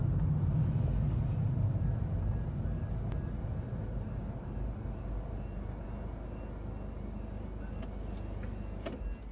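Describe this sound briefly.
Car cabin noise, a low rumble of engine and tyres that fades as the car slows.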